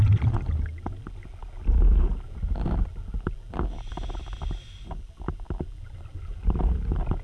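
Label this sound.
underwater noise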